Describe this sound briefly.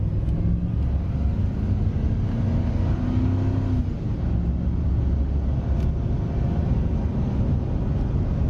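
A 1997 Ford F-150 driving, heard from inside the cab, with gusty wind rumbling on the microphone.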